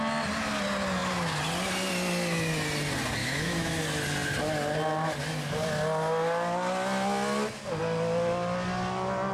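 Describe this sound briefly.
Rally car engines at full throttle, first a Mitsubishi Lancer Evolution, the pitch climbing and dropping with throttle and gear changes.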